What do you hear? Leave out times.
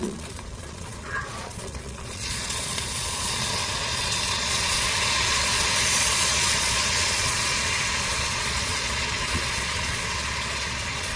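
Tomato paste frying in a non-stick pan, sizzling steadily with a few short knocks.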